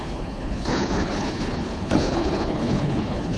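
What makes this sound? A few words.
room ambience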